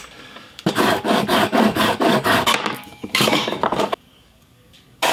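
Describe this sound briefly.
A hand saw cutting through a hardwood board with quick back-and-forth strokes, in several bursts.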